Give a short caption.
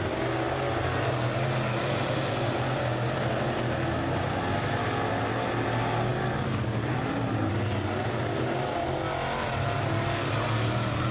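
Several dirt-track race cars with GM 602 crate small-block V8 engines running hot laps together, a steady unbroken engine drone from the pack circling the oval.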